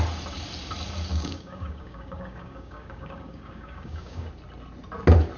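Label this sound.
faucet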